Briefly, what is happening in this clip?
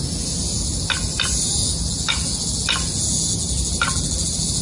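Insect chorus in the forest.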